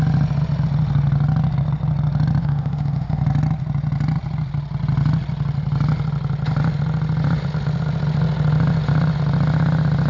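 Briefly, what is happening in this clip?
Vincent 1000 motorcycle's 998 cc air-cooled V-twin engine idling steadily.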